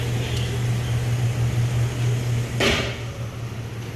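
A steady low machine hum that stops about three seconds in, at the same moment as a single short, sharp noise.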